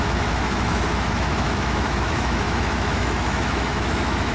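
Steady low rumble of a truck running, heard from inside its cab.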